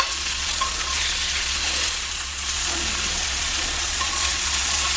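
Egg white omelet sizzling steadily in a non-stick skillet while a silicone spatula pushes and turns it to fold it over, with one sharp tap just after the start.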